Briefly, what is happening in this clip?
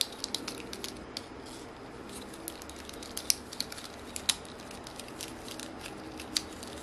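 A plastic drinking-straw tangle toy being twisted and folded in the hands: many small, irregular clicks and crackles as the straw pieces rub and knock against each other, over a steady hiss.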